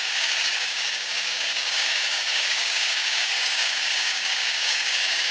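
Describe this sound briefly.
Steady rushing rail and wind noise from a train on the move, recorded from a camera on a DA-class diesel locomotive.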